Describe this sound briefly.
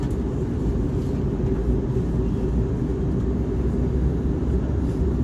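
Steady engine and airflow noise inside the cabin of an Airbus A321neo in flight, from its Pratt & Whitney PW1100G geared turbofans, a low rumble with a steady hum over it.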